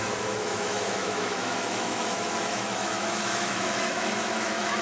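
A pack of dirt-track stock cars racing, with several engines running at once, steady and loud.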